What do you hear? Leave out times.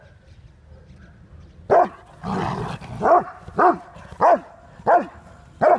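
A dog barking in a confrontation with another dog.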